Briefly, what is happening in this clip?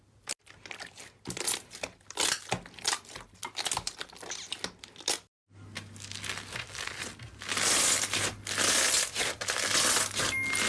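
Hands kneading and pressing slime.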